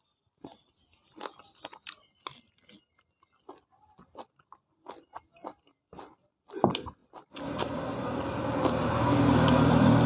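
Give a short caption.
Close-miked chewing and wet mouth clicks of a person eating pork curry and rice by hand, heard as many short, sharp clicks.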